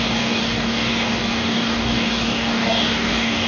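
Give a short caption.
Enclosed CNC saw-blade grinding machine running as it grinds the carbide teeth of a combination tablesaw blade.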